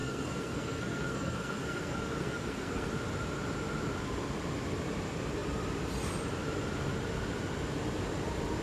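Bombardier R179 subway car heard from inside as the train pulls out of a station: a steady rumble of wheels on rail with a thin propulsion whine that holds, then drops out and is replaced by one rising slowly in pitch as the train gathers speed. One brief sharp click about five and a half seconds in.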